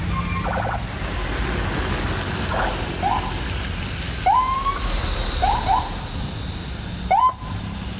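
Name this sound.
siren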